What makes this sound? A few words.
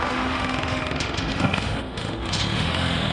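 engine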